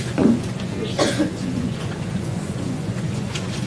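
A man clearing his throat twice, about half a second and just over a second in, over a steady room hiss.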